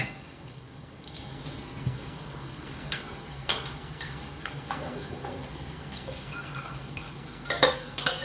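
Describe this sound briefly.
Cookware and utensils clinking and clattering as a pot on the stove is handled and ingredients are tipped into it from a bowl.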